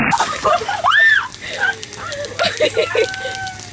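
People's voices calling out, with a high-pitched rising-and-falling squeal about a second in and a short held note near the end.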